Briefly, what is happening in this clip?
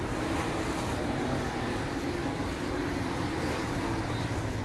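410 sprint cars' methanol-burning V8 engines running hard as the cars circle the dirt oval, a steady loud engine noise with cars sweeping past.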